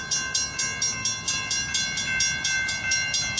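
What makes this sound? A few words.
crossing bell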